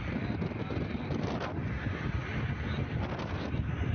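Steady road and wind noise of a car driving at motorway speed, heard from inside the car, with wind buffeting the microphone.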